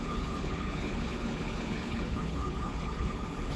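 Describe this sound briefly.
Scania K230UB bus drivetrain heard through an open floor hatch: the ZF Ecomat IV 6HP504C automatic gearbox and 9.3-litre Scania DC09 engine running under way. The engine's low, steady noise is overlaid by a faint gear whine that fades in and out several times.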